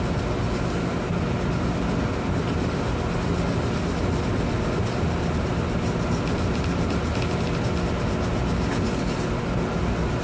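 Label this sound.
crayon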